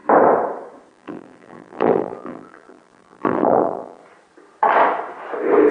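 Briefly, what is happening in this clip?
Several short wooden knocks and clunks, irregularly spaced, as oak and walnut shoji lamp frame parts are handled and set down on a wooden workbench.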